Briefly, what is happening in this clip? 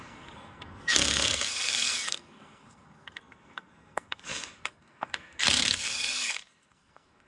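Cordless impact wrench zipping off a car's lug nuts to remove the wheel.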